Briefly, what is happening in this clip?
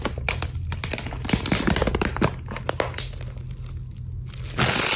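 A bag of hard wax beads being torn open and crinkled, with many small sharp crackles.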